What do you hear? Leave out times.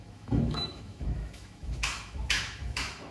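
Handling sounds of chopped pistachios being spread and pressed into a round aluminium baklava tray by hand and with a metal scraper.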